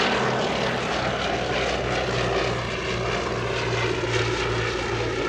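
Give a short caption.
Propeller-driven aircraft's piston engine running steadily through a fly-past.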